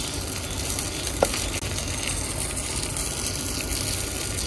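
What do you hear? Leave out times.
A single-serving rice pot on its tabletop burner sizzling and crackling, the rice at the bottom crisping into scorched okoge.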